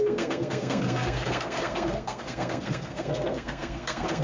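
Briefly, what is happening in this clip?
Domestic pigeons cooing in a loft, several birds overlapping continuously, with scattered short clicks and rustles.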